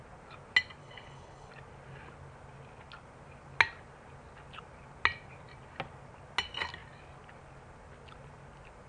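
Metal spoon clinking against a glass bowl of rice as food is scooped up: about six sharp, ringing clinks at uneven intervals, the loudest about a second in and near four seconds.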